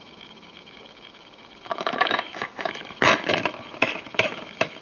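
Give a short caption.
Plastic DVD case being handled: a run of clicks and rattles as the case is opened and the disc shown.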